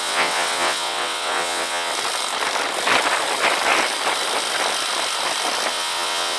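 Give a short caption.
Chainsaw on a chainsaw sawmill, in sped-up footage, running steadily.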